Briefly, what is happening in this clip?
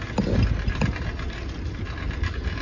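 Riding noise from a bicycle on a tarmac lane: a low wind rumble on the microphone with scattered light clicks and rattles.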